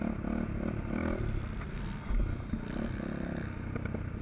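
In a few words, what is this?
dirt bike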